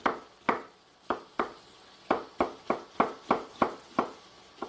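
Chef's knife slicing an onion on a wooden cutting board: a quick run of sharp chops, about three a second, with a couple of short pauses.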